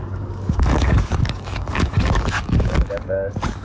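Wind buffeting the microphone of a handheld camera, with irregular knocks from handling, starting about a second in.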